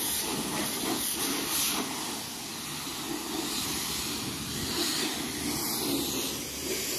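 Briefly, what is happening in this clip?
Pressure-washer lance spraying a jet of water onto a car's bodywork and wheels: a steady, loud hiss of spray with little change.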